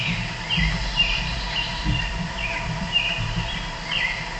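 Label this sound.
birds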